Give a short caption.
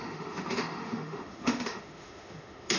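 Metal clicking and clattering from the Daia HPP-02 electric-hydraulic punch and its steel punch and die parts being handled after a hole is punched, in several irregular bursts.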